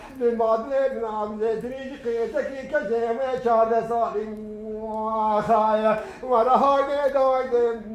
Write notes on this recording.
Kurdish traditonal dengbêj singers recorded at the Dengbêj House (Dengbêj Evi), Diyarbakır, Turkey.